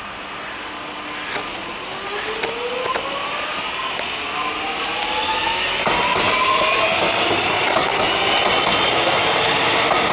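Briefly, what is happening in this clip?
X'Trapolis electric suburban train passing close by. Its motors give a whine that rises in pitch as it gathers speed.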